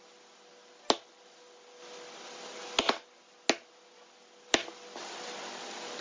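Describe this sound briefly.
Steel chisel being struck into a pine board to cut a groove.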